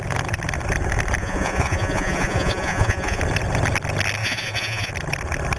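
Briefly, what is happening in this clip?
Kymco 250 quad's engine running at low speed on the move.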